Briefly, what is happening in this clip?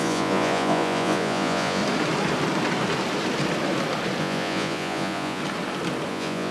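HO scale Märklin model trains running on the layout's track: a steady rattle and rumble of small wheels on metal rails with scattered clicks.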